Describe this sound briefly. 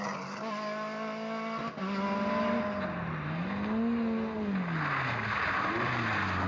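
Rally cars on a tarmac stage, several in turn, their engines revving hard, the pitch climbing and dropping over and over as they shift gears, brake and accelerate past.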